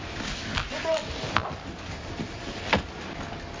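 A backpack being slipped off the shoulders and set down on a table: straps and fabric handled, with two sharp knocks, the louder one about three seconds in as the bag comes down.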